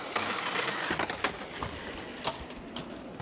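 Skateboard wheels rolling on asphalt, then a string of sharp knocks and clatters as the board and the skater hit the ground, the loudest about one and a half seconds in. The rolling noise fades away afterwards.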